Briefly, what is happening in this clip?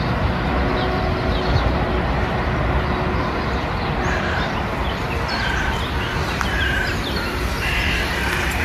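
A crow cawing.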